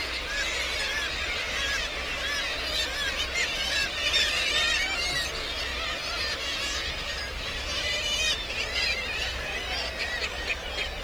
Bempton, UK - Kittiwake soundscape ...
Kittiwake soundscape ... RSPB Bempton Cliffs ... kittiwake calls and flight calls ... guillemot and gannet calls ... open lavalier mics on T bar on the end of a fishing landing net pole ... warm ... sunny ... morning ...